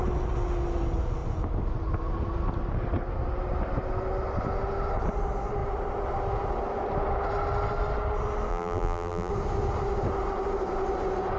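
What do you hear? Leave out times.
Super73 RX electric bike's hub motor whining steadily at speed.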